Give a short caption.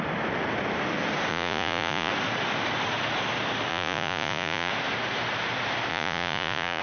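Tohoku Shinkansen H5 and E6 coupled train passing through a station at speed without stopping.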